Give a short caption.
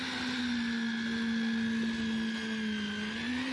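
Electric concrete needle (poker) vibrator running, its handheld motor whining steadily through the flexible shaft.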